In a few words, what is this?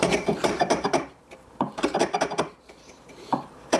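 hand plane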